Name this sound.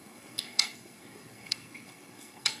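staple gun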